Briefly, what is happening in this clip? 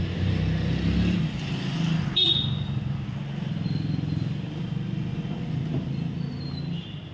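Steady low rumble of distant road traffic.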